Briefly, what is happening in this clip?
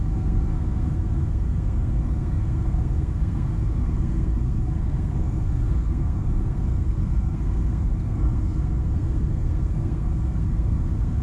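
Steady low cabin rumble of a Boeing 777-300ER on final approach, heard from inside the cabin over the wing: the GE90-115B engines and airflow over the wing with its flaps extended. A few faint steady whining tones sit above the rumble.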